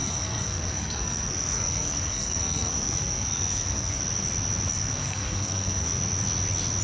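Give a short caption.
Steady high-pitched insect drone held at one pitch throughout.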